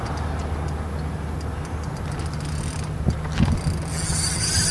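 Fishing reel ticking in short bursts as a hooked fish is played, once about three seconds in and longer near the end, over a steady low hum.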